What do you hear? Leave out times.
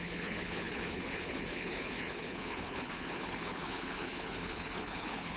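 Tractor-driven wheat thresher running steadily, a continuous machine drone with a low hum that holds one pitch throughout, while straw bundles are fed in.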